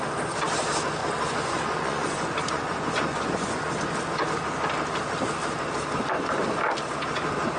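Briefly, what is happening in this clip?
A fishing boat's engine running steadily, with scattered short knocks and clacks of rope and gear as the crew haul in the line over the gunwale.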